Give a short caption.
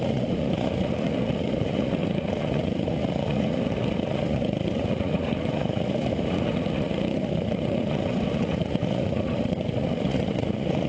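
Racing go-kart's small petrol engine running at close range during a race lap, a loud, steady drone.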